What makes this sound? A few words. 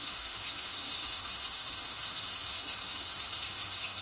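faucet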